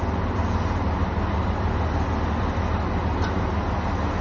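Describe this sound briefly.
KiHa 185-series diesel railcar idling while standing at the platform: a steady, loud low engine hum with no change in speed.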